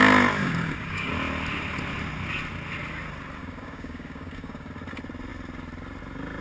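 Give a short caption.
Dirt bike engine running hard along a trail, revving up and dropping back over and over as the throttle is worked, with scraping and clattering from the bike over the rough ground.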